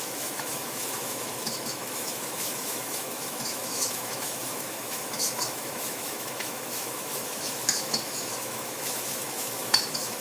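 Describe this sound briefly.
Pounded lemongrass, garlic, dried chilli and black pepper frying in oil in a steel wok, a steady sizzle.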